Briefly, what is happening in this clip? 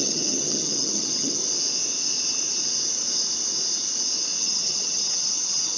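Dense chorus of night insects, a steady high-pitched shrilling in several unbroken layers.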